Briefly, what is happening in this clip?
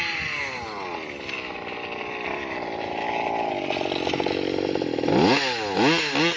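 An RC buggy's 32cc two-stroke petrol engine revving up and down as the car is driven.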